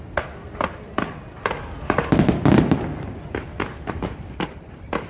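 Fireworks going off in quick succession: sharp cracks and pops, with a dense run of loud cracks about halfway through.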